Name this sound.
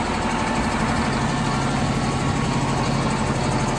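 diesel engine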